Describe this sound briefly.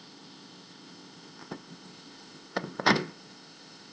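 A few small metal clicks and clinks from parts being handled on a stripped-down Sachs moped engine's crankcase.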